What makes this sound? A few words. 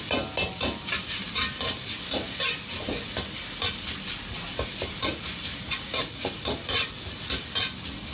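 frying pan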